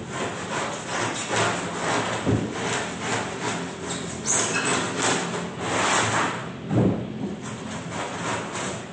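Sandpaper rubbed by hand over a Styrofoam boat hull, a run of irregular scratchy strokes, a couple of them louder about four and a half to six and a half seconds in.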